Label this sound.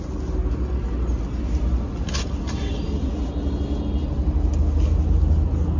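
car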